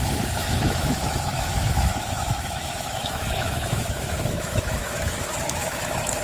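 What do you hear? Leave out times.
Fuel pouring steadily from a hose into a plastic funnel in an excavator's filler neck, a continuous trickling and gurgling of liquid.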